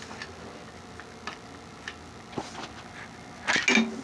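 Light clicks and taps of a brass fitting being worked loose from a copper oil line, then a short louder burst of noise near the end.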